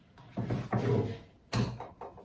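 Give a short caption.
Kitchen handling sounds: raw pork pieces being set down on a wooden cutting board and a metal roasting pan being moved on the counter. They come as a few short, soft knocks and scrapes.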